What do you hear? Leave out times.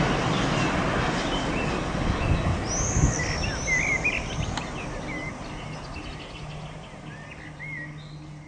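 Low rumble of a freight train that has just passed, dying away.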